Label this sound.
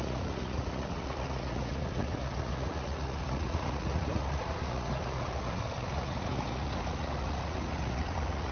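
aircraft engine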